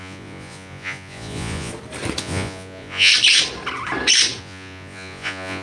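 Pet budgerigars on a wire cage: two short, loud bursts of wing flapping and harsh chirping, about three seconds in and again a second later, with faint rustling and clicks of feet on the mesh between.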